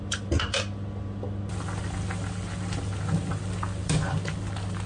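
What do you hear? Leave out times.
A metal ladle clinking and scraping against a cooking pot while food is stirred: a dozen or so scattered knocks.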